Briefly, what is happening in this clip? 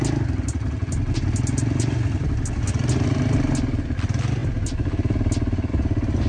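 Quad bike (ATV) engine running over a rough, muddy trail, its pitch swelling and easing with the throttle, with frequent sharp knocks and clatter from the jolting ride.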